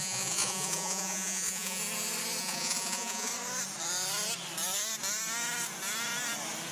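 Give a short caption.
Several radio-controlled sprint cars racing on a dirt oval, their motors overlapping and revving up and down in pitch as they go through the turns and down the straights.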